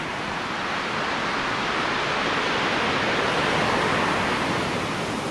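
Storm surf: a steady rush of breaking waves that swells to a peak about three and a half seconds in, then eases off.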